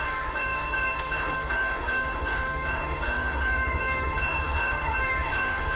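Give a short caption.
A diesel locomotive's air horn held in a long, steady chord of several notes as an approaching Canadian Pacific freight train draws nearer.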